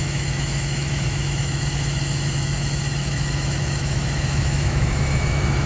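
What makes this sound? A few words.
fire truck engine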